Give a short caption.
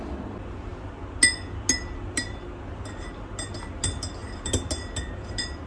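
A metal teaspoon stirs black coffee with cocoa butter added, clinking against the inside of a ceramic mug.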